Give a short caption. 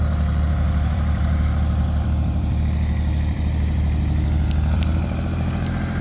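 Farm tractor engine running steadily while it tows a flatbed trailer.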